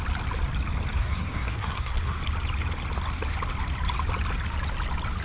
old river bed, drava, melje, maribor - stream spring poema
spring waters, brush and stones, flock of fish ... as if they contemplate how to get from the backwaters to the old riverbed